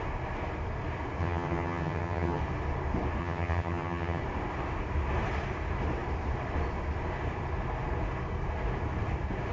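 A Japanese JR commuter train running, heard from inside the passenger car: a steady low rumble with rolling noise from the wheels and track.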